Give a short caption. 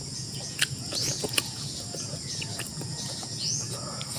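A steady high insect drone with many short, rising bird chirps throughout. Over it come close chewing and lip-smacking clicks as fish is eaten by hand.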